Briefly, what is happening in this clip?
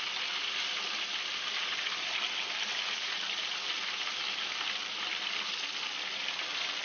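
Tofu pieces, still wet from a seasoning marinade, deep-frying in hot oil in a wok: a steady, dense sizzle full of fine crackles.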